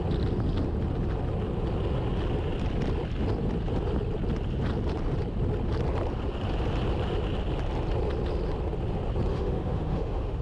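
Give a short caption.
Wind buffeting the microphone of a camera riding on a mountain bike downhill, over a steady rolling rumble with scattered clicks and rattles from the bike.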